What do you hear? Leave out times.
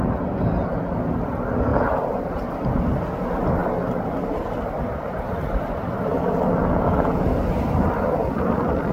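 Firefighting helicopter flying with a water bucket slung beneath, its rotor and engine making a steady low drone.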